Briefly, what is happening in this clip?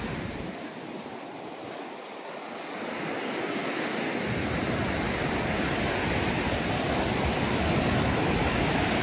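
Ocean surf breaking and washing on a beach, with wind rumbling on the microphone.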